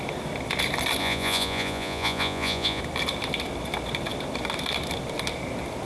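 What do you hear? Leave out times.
Foil wrapper of a Mosaic football hobby pack being handled and torn open.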